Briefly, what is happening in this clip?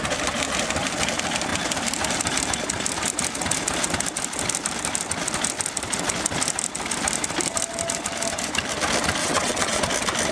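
Several small vintage stationary engines running at once, a steady mix of overlapping engine beats and mechanical clatter.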